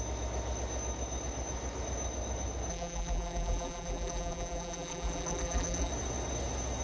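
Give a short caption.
Train running along the rails.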